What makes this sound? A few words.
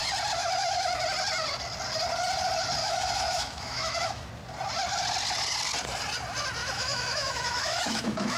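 RC car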